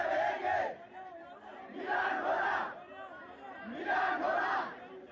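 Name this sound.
crowd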